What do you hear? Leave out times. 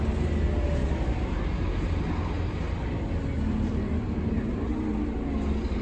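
Scania K230UB bus's rear-mounted DC9 five-cylinder diesel engine heard from inside the passenger cabin while riding: a steady low drone, with the engine note rising and falling several times.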